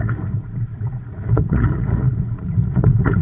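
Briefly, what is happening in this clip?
Hobie Adventure Island sailing kayak running fast under sail through choppy water: water rushing along the hull with frequent short slaps and splashes as it hits the waves, over a heavy low buffeting of wind on the microphone.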